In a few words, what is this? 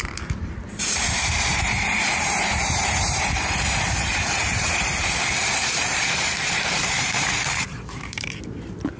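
spray paint can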